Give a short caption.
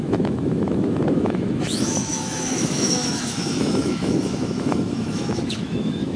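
Electric motor and propeller of a radio-controlled competition model plane whining at full power in flight.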